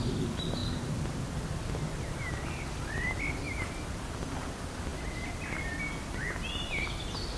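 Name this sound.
songbird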